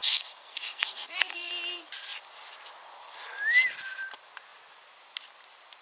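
A short whistle-like call: one clear note that rises and falls about two-thirds of the way through. An earlier, lower call comes a couple of seconds before it, and a sharp rustle or click comes near the start.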